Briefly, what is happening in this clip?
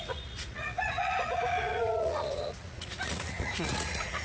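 Chickens clucking.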